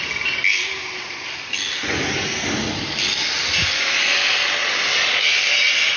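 Handheld electric angle grinder running and grinding on steel, louder and hissier from about halfway.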